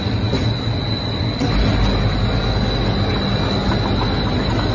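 Steady hum and whir of a Slurpee frozen-drink machine at the dispenser, with a single clunk about one and a half seconds in.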